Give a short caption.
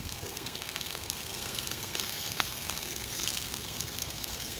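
Beef steak frying, a steady crackling sizzle, with low bumps now and then as the meat or pan is handled.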